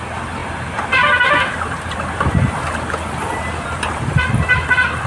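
A bamboo stick stirring sugar into water in a plastic bucket, with dull knocks and swishes as it works the mix to dissolve the sugar. A short high-pitched tone sounds twice, about three seconds apart.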